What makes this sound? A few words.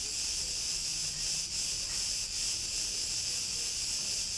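cicada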